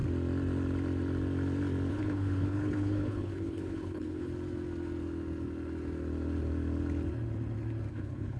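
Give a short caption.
Motorcycle engine running under way on a dirt trail, close to the microphone.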